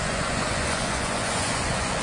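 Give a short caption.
Floodwater rushing along a swollen river and pouring through the open spillway gates of a dam.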